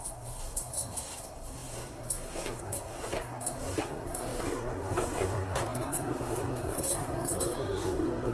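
Glass bangles clinking in quick irregular clicks as a hand presses a roti down on a hot iron tawa with a folded cloth, the cloth rubbing and scuffing on the bread, over a steady low hum.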